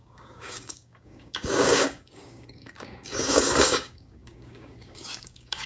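A person slurping noodles, two long slurps about one and a half and three and a half seconds in, with softer chewing and small mouth noises between.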